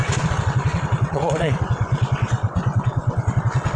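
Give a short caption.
Suzuki Raider J 115 Fi motorcycle's single-cylinder four-stroke engine running as the bike is ridden along, with a fast, even low pulse.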